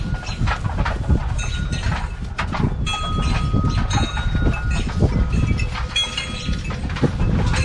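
Wind rumbling on the microphone while a paintbrush is stroked back and forth over the painted top of a wooden china cabinet. Faint, thin, steady high tones sound through the middle.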